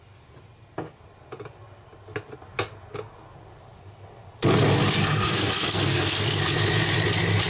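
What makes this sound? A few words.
juicer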